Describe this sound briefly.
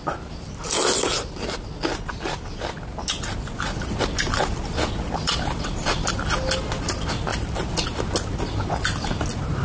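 Close-up chewing and biting of crisp raw vegetables: a run of sharp crunches.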